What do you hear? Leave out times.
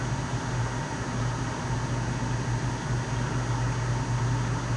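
A steady low drone that does not change in level or pitch.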